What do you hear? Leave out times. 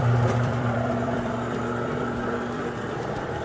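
Motor-driven roller malt mill crushing malted barley: a steady electric-motor hum with the rattle and hiss of grain passing through the rollers.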